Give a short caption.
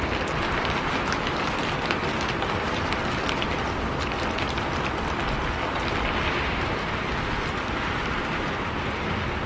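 Steady, even hiss with faint scattered patter, like light rain.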